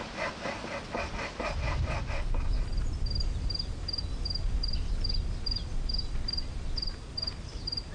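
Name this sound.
saw, cricket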